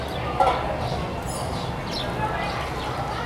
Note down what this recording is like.
Small village, The sound of the kitchen, birds sound, Zoom H2n MS +XY